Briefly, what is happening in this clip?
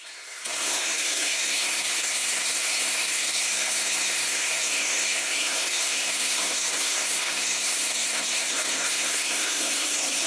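Electric grinder running in long bursts, a steady motor whine under a hissing grinding noise.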